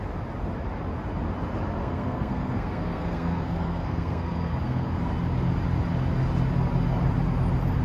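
Road traffic at a city junction: a steady engine hum from passing vehicles, growing gradually louder from about two and a half seconds in.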